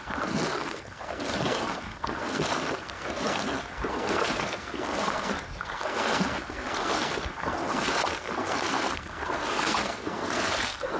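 Legs in chest waders wading through floodwater, each stride a swish and splash of pushed water, in an even rhythm of a little more than one stride a second.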